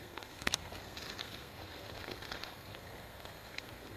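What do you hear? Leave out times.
Shallow river water flowing over stones.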